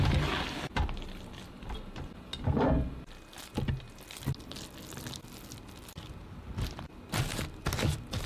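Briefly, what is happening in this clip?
Kitchen work sounds: a run of sharp knocks as a cleaver chops through a pineapple on a wooden cutting board.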